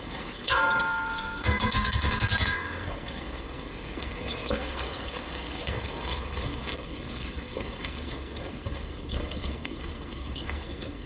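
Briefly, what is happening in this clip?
Cooking sounds in a pot.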